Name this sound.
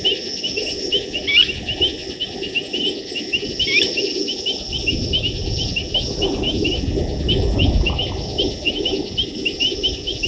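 lapwing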